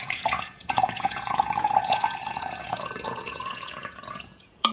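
Water pouring into a container for about three and a half seconds, filling with a ringing pitch, then fading. A single sharp knock follows near the end.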